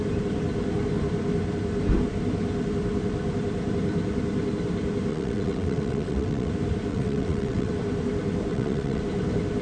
Lobster Pot car park, Dorset, UK - The noisy air vent at the Lobster Pot restaurant
In a fairly deserted spot, long after closing time, the Lobster Pot has a large ventilation shaft on its roof which emits this wheezy chord into the night. The last of the stragglers head home. Cars turn on the roundabout, kids and parents head back to their rented mobile homes or B&Bs.
23 July 2015, ~22:00